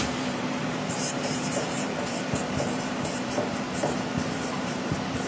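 Marker pen writing a word on a whiteboard: a run of faint, short, high-pitched scratchy strokes.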